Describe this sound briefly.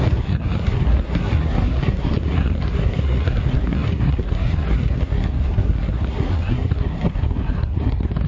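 Steady low wind rumble on the microphone of a camera mounted on a Honda CB500X ridden at road speed, mixed with the motorcycle's running and road noise.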